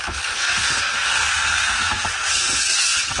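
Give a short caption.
Ice hockey play heard in an ice rink: skates scraping the ice and sticks and puck clacking in many short knocks, over a steady rushing hall noise.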